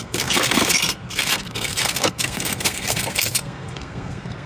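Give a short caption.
Knives clinking and rattling against each other as they are handled in a box, in several short bursts of clicks and scrapes.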